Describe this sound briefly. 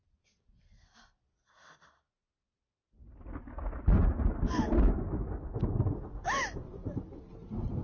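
Quick, sharp breaths and gasps.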